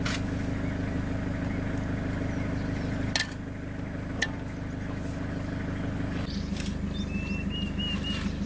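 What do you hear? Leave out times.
A vehicle engine running steadily.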